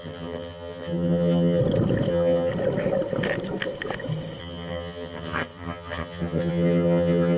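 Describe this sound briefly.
Scuba regulator breathing underwater.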